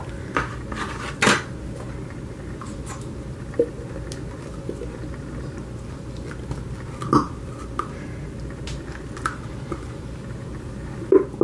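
Scattered small clicks and taps from handling a plastic craft glue bottle and working at its cap and nozzle, with a sharper click about seven seconds in and two quick ones near the end.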